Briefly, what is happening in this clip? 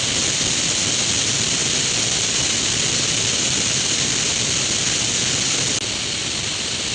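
Steady rush of air over a wing-mounted camera on a Grob G109 motorglider in flight, with a faint low engine hum underneath.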